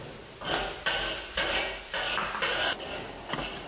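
Metal spatula scraping and scooping rice, with its crust, out of a large iron wok. About seven quick scrapes, roughly two a second, beginning about half a second in.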